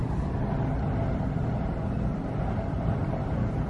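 Steady low rumble of store background noise, with a faint steady hum above it.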